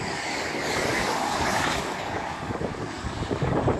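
A TransPennine Express Class 185 diesel multiple unit running past on the main line: a steady rushing noise of engine and wheels that swells about a second in and eases off. Wind buffets the microphone throughout.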